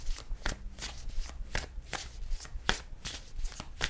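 A deck of tarot cards being shuffled by hand: a quick, uneven run of card snaps and slaps, several a second.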